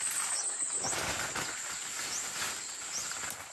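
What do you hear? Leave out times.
Footsteps pushing through dense leafy undergrowth, leaves and stems rustling in uneven swishes.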